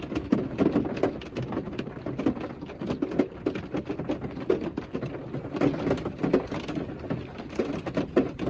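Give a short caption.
Rain drumming steadily on the roof and windscreen of a Mercedes car, heard from inside the cabin as a dense patter of drops.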